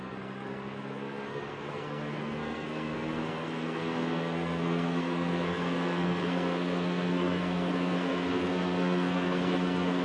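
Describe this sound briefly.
Panasonic FV-40AFU 16-inch industrial exhaust fan spinning up to speed.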